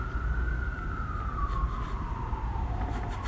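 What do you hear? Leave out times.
Emergency vehicle siren in wail mode.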